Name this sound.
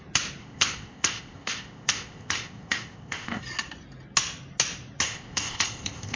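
hammer on anvil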